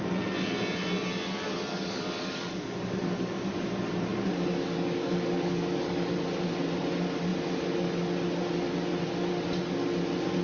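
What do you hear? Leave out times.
Woodshop thickness planer and its dust collector running with a steady hum.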